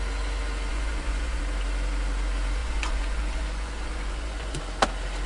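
Honda S2000's 2.0-litre four-cylinder engine idling steadily, heard from inside the cabin, with a single sharp click a little after four and a half seconds in.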